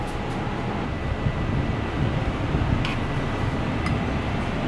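Steady rushing noise of a commercial kitchen's gas burners and ventilation fan, with two light clinks about three and four seconds in.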